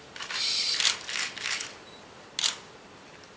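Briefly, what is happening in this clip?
The joint motors of the HRP-2m Next humanoid robot whirring and buzzing in irregular bursts as it moves its limbs at a very slow speed, with a few sharp clicks in between.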